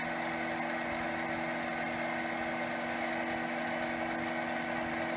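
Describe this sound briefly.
CNC mini lathe running under its stepper-motor program, with a steady machine hum and whine as a two-flute end mill bores into aluminum.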